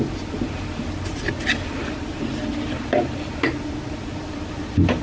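Toiletry bottles and a tube being lifted out of a bathroom cabinet: a handful of light knocks and clicks. The two loudest come about three seconds in and near the end.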